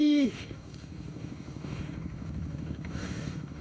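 A short spoken exclamation, then a steady low hum of a small engine running in the background.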